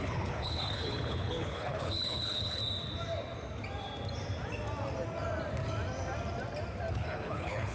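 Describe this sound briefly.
Busy gymnasium: a murmur of many voices with basketballs bouncing on a hardwood court.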